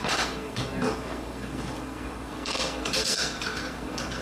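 Small metal clicks and rattles from a shotgun light-and-laser clamp mount and its Allen screws being handled and started by hand. There are a few single clicks in the first second and a louder cluster of clicks about three seconds in.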